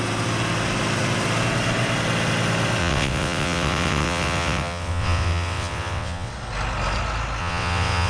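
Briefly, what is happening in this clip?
John Deere 8200 tractor's six-cylinder diesel engine working hard while tearing tree roots out of the ground.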